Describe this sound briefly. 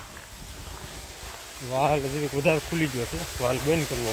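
A man talking in two stretches.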